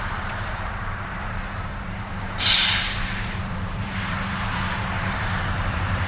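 Steady low drone of a motor vehicle and road noise, with one short, sharp hiss about two and a half seconds in.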